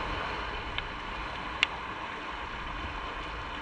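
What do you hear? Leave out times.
Motorcycle under way: a steady rush of wind and road noise with the engine running underneath.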